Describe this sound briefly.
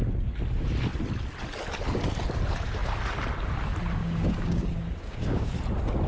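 Wind buffeting the microphone over the steady rush of a fast river current.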